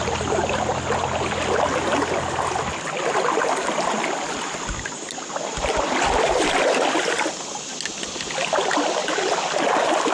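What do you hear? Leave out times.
River water flowing and rippling, with uneven swishing swells and a few sharp clicks.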